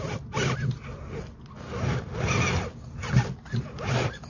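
RC4WD TF2 scale crawler's electric motor and gears whirring in short, irregular bursts as the throttle is worked to free the truck from a stuck position.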